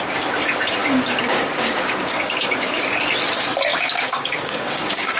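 Lemon half squeezed in a hand-held metal lemon squeezer, juice trickling and dripping into a steel bowl of guava juice, with small metallic clicks of the squeezer over a steady watery hiss.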